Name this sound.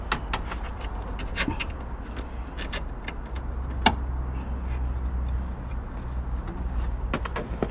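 fuel line connector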